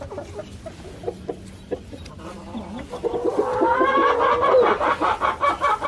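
Chickens clucking in short, scattered calls, then a louder run of rapid calls from about three seconds in.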